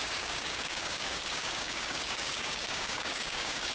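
Heavy rain falling steadily, an even, unbroken wash of drops.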